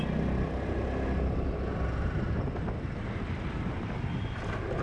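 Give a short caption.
A motor scooter riding through city traffic: its small engine running steadily under a heavy rumble of wind on the microphone, with the noise of surrounding cars and auto-rickshaws.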